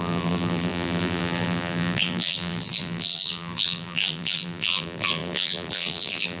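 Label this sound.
monkey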